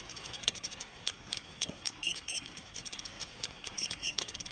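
Sped-up ratchet-type torque wrench clicking rapidly as engine main cap bolts are run down and torqued to the first 50 ft-lb stage. Twice, a pair of short high beeps cuts through the clicks.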